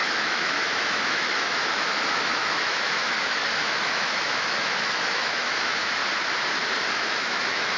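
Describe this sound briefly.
Steady rain, a loud even hiss.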